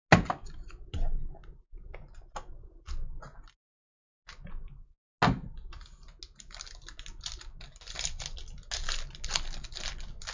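Cardboard card box and packs handled on a table, with several sharp knocks and taps. From about halfway, a foil trading-card pack wrapper crinkles and crackles as it is torn open.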